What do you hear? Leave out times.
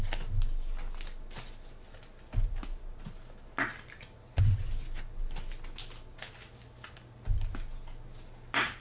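Irregular clicks, taps and low thuds of trading-card packaging and cards being handled on a table, with a few sharper snaps or tearing sounds.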